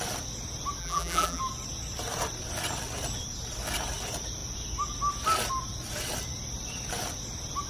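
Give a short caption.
Nature ambience: a steady high insect trill.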